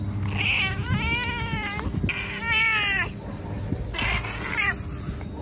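Hungry stray cat meowing three times for food, each meow drawn out for about a second with a rise and fall in pitch.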